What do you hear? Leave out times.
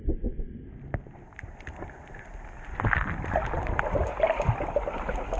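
Water splashing and gurgling around a waterproof-housed action camera worn by a swimmer snorkelling at and just under the surface.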